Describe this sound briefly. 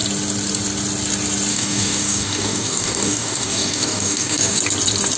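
Battered chicken strips deep-frying in hot oil in a pan.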